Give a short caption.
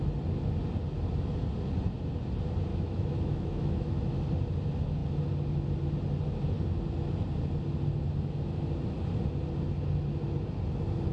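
Steady cabin drone of an Airbus A319 airliner in flight, heard from a window seat over the wing.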